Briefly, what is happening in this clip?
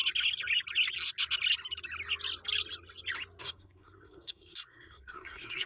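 Several budgerigars chattering and chirping: a busy, nearly unbroken stream of quick calls with only short pauses.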